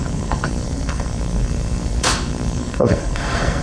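A few faint clicks and one sharper click a little past the middle, against low room hum in a quiet room; a man says "okay" near the end.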